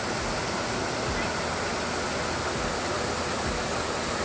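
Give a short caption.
Waterfall: a wide curtain of water pouring over a rock wall into a shallow pool, a steady, even rush of falling and splashing water.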